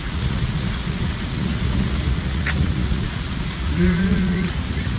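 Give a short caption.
Rain falling with a low, continuous rolling rumble of thunder.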